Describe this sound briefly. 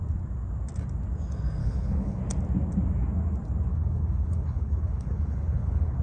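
Small twig fire burning on a cotton-pad fire starter.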